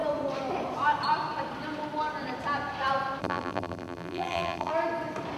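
Young performers' voices speaking lines on stage, too distant and unclear to make out words.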